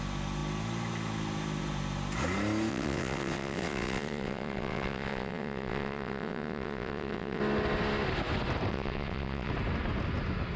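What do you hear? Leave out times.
Can-Am Maverick X3's turbocharged Rotax three-cylinder with a big turbo and Treal aftermarket exhaust, heard from the cab. It runs steadily at launch revs.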